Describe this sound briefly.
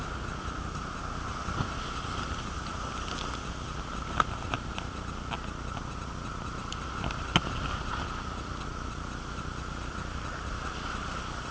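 Water rushing down a water slide under an inflatable ride tube: a steady watery hiss with a constant higher-pitched ring in it. A few sharp clicks or knocks come through, about six in all.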